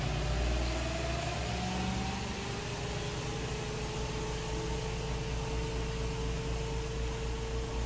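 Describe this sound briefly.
Spin-dryer motor of a Panda portable twin-tub washer starting up. A brief rattle comes first.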